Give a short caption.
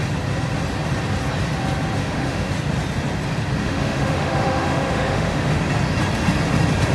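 A CSX freight train of open-top hopper cars rolling past at close range, with a steady low rumble and the clatter of steel wheels on the rails.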